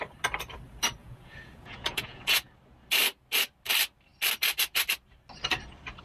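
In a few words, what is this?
cordless driver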